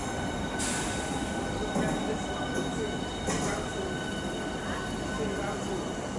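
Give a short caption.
Southeastern Class 395 Javelin electric multiple unit running into the station and braking.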